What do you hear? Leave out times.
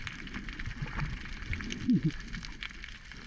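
Muffled underwater sound through a GoPro's waterproof housing.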